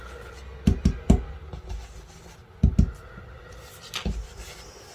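Soft brushing and a few light knocks from a round ink blending brush being loaded on a Distress Oxide ink pad and worked over card: two pairs of knocks, then one more about halfway through.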